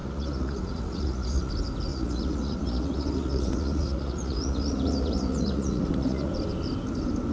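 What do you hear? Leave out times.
Small birds chirping in quick, repeated high calls over a steady low rumble and a faint steady hum.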